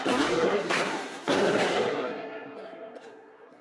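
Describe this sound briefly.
Funke FM19-S Vortex Saluts firework salutes going off in quick succession.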